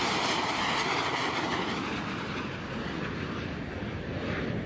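Loud, steady jet engine noise from a pair of Sukhoi fighter jets flying past in formation, a little stronger near the end.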